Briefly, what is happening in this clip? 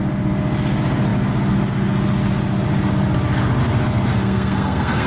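Diesel freight locomotive approaching with its engines running, with a steady low drone.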